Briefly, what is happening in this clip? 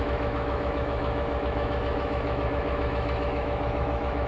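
Diesel locomotive running with a steady whine over a low throb.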